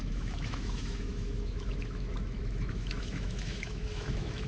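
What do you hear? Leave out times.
Water sloshing and splashing over a steady low rumble, with scattered short splashes and knocks.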